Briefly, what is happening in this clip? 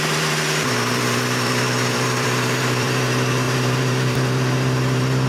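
Motorcycle engine cruising at a steady highway speed, a constant hum over wind and road noise.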